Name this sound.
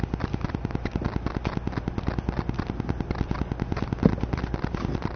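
microphone interference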